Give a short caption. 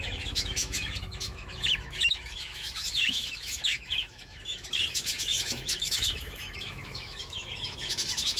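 A flock of budgerigars chattering and chirping continuously.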